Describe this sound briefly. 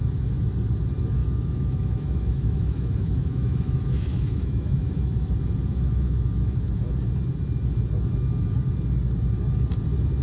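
Cabin noise of an Embraer 190 on final approach with flaps down: a steady deep rumble of airflow and the wing-mounted GE CF34 turbofans.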